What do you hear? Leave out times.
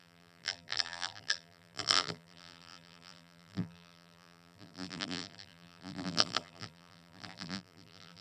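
Chef's knife chopping carrot and potato on a wooden cutting board: sharp, irregular knocks of the blade on the board.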